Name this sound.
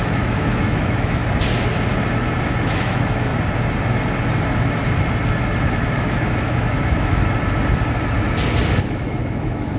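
crane engine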